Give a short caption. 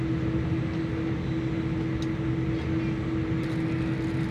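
Steady airliner cabin hum with a constant low drone while the plane taxis.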